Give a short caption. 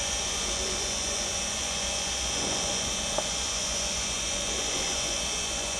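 Steady, high-pitched chorus of night insects chirring, over a low electrical hum, with three faint clicks spread through it.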